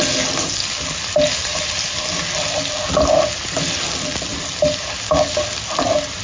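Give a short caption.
Chopped garlic and ginger frying in hot oil in a nonstick pot, sizzling steadily, while a wooden spatula scrapes and knocks against the pot as it stirs.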